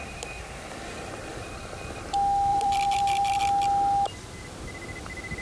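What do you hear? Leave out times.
Xiegu X6100 transceiver's built-in automatic antenna tuner matching on the 15 m band.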